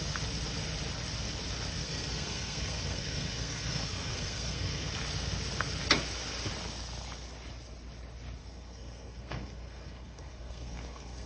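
Konjac (yam cake) pieces boiling hard in a pan of water: a steady bubbling rush. A sharp click comes a little past halfway, after which the sound drops as the boil subsides, with another fainter click near the end.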